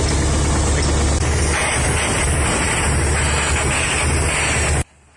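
Caterpillar 345 excavator's diesel engine running steadily and loudly, close by, with a rushing noise over it. The sound cuts off abruptly about five seconds in, leaving only a faint low background.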